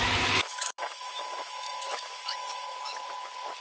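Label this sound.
spray can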